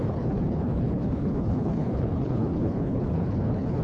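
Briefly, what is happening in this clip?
Caterham 420R's four-cylinder engine running hard at speed, with heavy wind buffeting on the microphone in the open cockpit, steady throughout.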